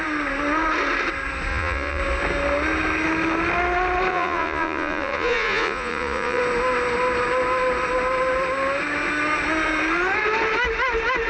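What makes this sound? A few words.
RC boat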